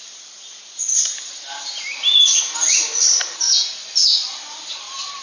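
Short, high-pitched animal chirps and squeals, repeated about two or three times a second, begin about half a second in over a faint hiss.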